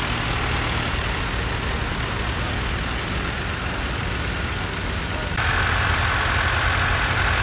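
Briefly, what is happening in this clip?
International 785 tractor's four-cylinder diesel engine running steadily at low revs.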